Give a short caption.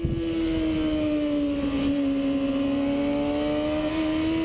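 Sport motorcycle's engine at racing pace, recorded on board: the engine note climbs and sinks through the corners and drops suddenly at several gear changes, over a constant rush of wind on the microphone.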